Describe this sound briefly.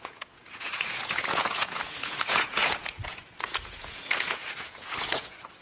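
Paper wrapping being crumpled and pulled off a taped-up gift by hand, a run of irregular crinkles.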